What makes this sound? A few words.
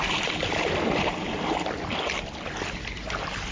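wind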